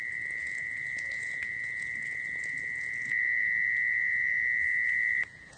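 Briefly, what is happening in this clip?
A night insect's continuous high-pitched trill, one steady tone.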